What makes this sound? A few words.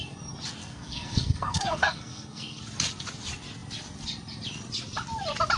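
turkey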